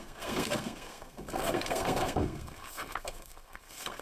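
Irregular rustling, scraping and a few light knocks from handling a rusted seat spring frame and working inside a stripped car interior.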